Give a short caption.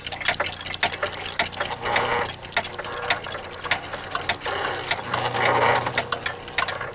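Clock ticking in a fast, even rhythm of sharp ticks.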